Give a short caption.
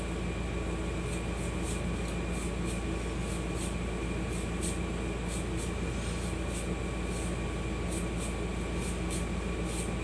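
A knife chopping slivers off a fresh bamboo shoot held in the hand.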